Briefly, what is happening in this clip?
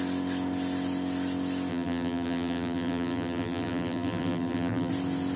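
Air spray gun hissing as finish is sprayed onto a turned wooden table, over a steady motor hum.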